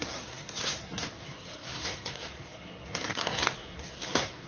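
Plastic grocery packaging rustling and crinkling as packets are taken out of a plastic bag and handled, with a denser burst of crinkling about three seconds in.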